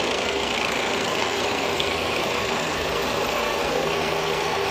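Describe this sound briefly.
Helicopter flying in low and close, coming down to land: loud, steady rotor and engine noise.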